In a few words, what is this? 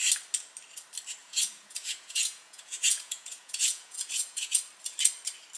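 vegetable peeler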